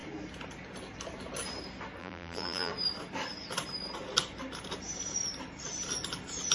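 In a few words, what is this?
animal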